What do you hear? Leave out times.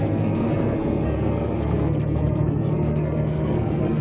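A moving motor vehicle's engine drones steadily, with a mix of tones and road-like noise.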